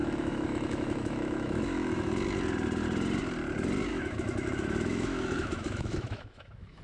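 Yamaha YZ two-stroke dirt bike engine running at a steady idle, a fast even popping beat, until it cuts off suddenly about six seconds in, leaving a much quieter background.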